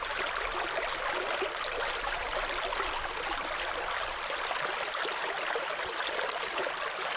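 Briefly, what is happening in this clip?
Shallow rocky stream running over and between stones in small riffles: a steady rush of water with fine splashing.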